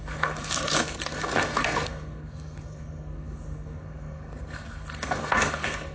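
Crinkling and rustling of vacuum-sealed plastic packaging around frozen steaks as they are handled, in two spells, with one sharp knock about five seconds in. A steady low hum runs underneath.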